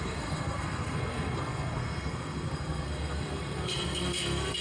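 Street traffic: a steady low rumble of passing road vehicles, with a motorbike engine going by about four seconds in and a few short high chirps near the end.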